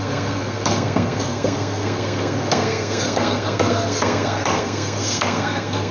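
Meat cleaver chopping goat meat on a round wooden log block: a string of irregularly spaced chops, about one or two a second, over a steady low hum.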